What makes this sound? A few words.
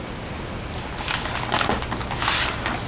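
plastic sheet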